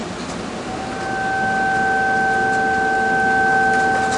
Soundscapes > Urban
Part of my "Aeolian Harp" pack. An interior domestic soundscape, with an aeolian harp playing in the wind as it begins to rain. The aeolian harp sits in a windowsill with the breeze coming in through the window. The aeolian harp is a prototype that I have made, and is constructed of maple plywood and mahogany, with nylon guitar strings tuned in unison to G3. This has been edited, with various cuts crossfaded due to wind noise that I had not accounted for. Featuring:
rain
wind in trees outside, rustling bushes and leaves
sounds of human activity inside and outside, including shuffling of drawing pencils in a case
Recorder: Sony PCM-D50, 90-degree mic pattern, no wind sleeve.